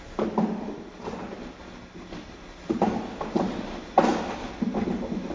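Wooden beehive frames knocking and scraping against each other and the wooden hive box as a frame is lifted out and set back in, about six short knocks, the loudest a little past the middle.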